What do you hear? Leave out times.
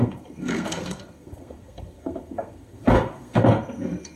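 Slip-joint pliers working the nut under a porcelain toilet tank: irregular clicks, knocks and short scrapes of the tool, the tank and the wooden table as the part underneath is tightened.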